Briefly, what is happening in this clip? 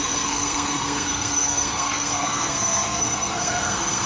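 Steady noise of a running WPC decking profile extrusion line: a constant hiss and hum carrying several steady high-pitched tones.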